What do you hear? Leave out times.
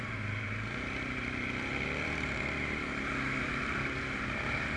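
Off-road vehicle engine running along a trail.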